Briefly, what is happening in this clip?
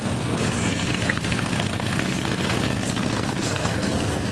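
Police motorcycle engines idling, with one motorcycle riding slowly past at low revs.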